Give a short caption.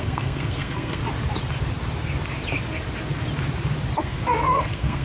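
Newborn puppies faintly squeaking in the den.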